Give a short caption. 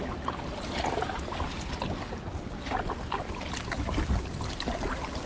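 Kayak paddle blades dipping and splashing through the water in repeated strokes, with wind buffeting the action-camera microphone as a steady low rumble.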